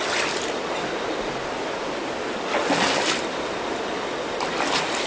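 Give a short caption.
Water running and trickling steadily.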